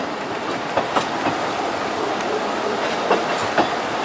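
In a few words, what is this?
steam train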